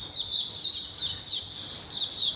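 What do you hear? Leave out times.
White-eye (mata puteh) singing from its cage: a long run of fast, high chirping phrases, each note sliding downward, in bursts separated by brief pauses.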